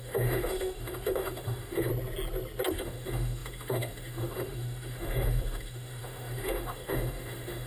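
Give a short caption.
115 hp outboard motor idling steadily, with water lapping at the hull and two sharp knocks.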